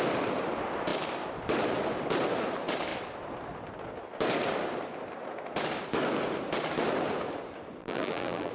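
Bonfireworks 'City Lights' 25-shot firework cake firing shot after shot: about eleven sharp bangs at uneven intervals of half a second to a second and a half, each trailing off in a fading rush of noise, with a short lull around the middle.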